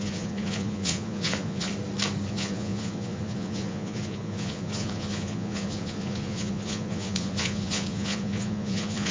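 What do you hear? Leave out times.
Worn paper banknotes (Indonesian 5,000-rupiah notes) rustling and flicking faintly as they are counted and sorted by hand, with soft crackles scattered throughout over a low steady hum.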